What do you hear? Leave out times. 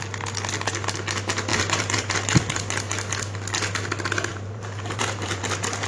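Plastic packet of bajji batter mix crinkling and rustling in the hand as it is opened and shaken out over a bowl.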